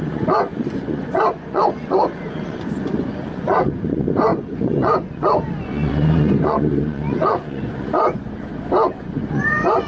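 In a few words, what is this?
dog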